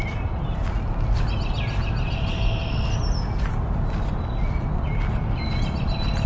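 Birds chirping in short high calls, in a cluster about one and a half seconds in and again near the end, over a steady low rumble of wind and surf. A few faint clicks are scattered through it.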